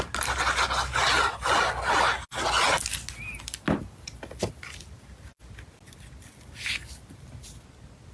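A Stampin' Seal adhesive tape runner is drawn across the back of a cardstock panel in about four strokes, each a short scraping rasp, over the first three seconds. A couple of soft clicks and light paper handling follow as the panel is laid and pressed onto the card base.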